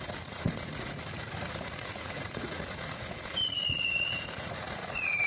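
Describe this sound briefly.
Ground fountain firework spraying sparks with a steady crackling hiss.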